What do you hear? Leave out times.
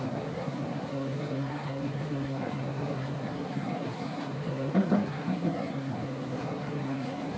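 Cabin noise inside a JR West 287 series electric train running slowly.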